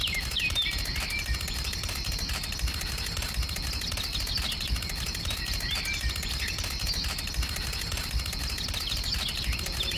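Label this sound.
electric motor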